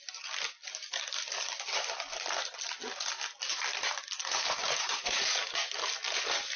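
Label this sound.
plastic packaging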